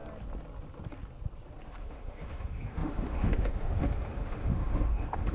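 Ride noise of an electric dirt motorcycle on a rough trail: a constant low rumble of wind and vibration on the bike-mounted microphone, with no engine note. From about two and a half seconds in come clattering knocks as it rolls over rocks, and a steady high hiss runs underneath.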